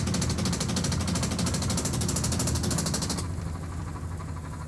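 Sharp automatic washing machine on its spin cycle: a steady low motor hum under a loud, rapid rattling that stops about three seconds in, leaving the hum. The noise is the very noisy spin that was traced to a defective tub assembly, not to the suspension.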